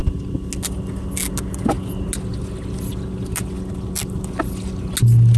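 Hands working artificial leaves into ghillie netting: faint scattered crackles and ticks of the plastic leaves and mesh being handled, over a low steady hum. About four and a half seconds in, a louder low hum sounds for about a second, then cuts off.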